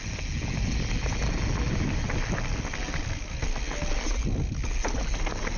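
Mountain bike being ridden along a rough trail: a steady low rumble of wind on the microphone and tyres rolling over the ground, with many small rattling clicks from the bike.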